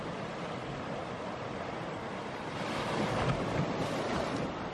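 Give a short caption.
Small sea waves washing onto the sand and boulders of a small cove.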